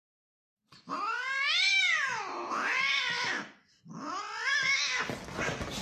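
A cat yowling: two long, drawn-out meows, each rising and then falling in pitch, the first starting about half a second in. This is the sound played to provoke a dog's reaction.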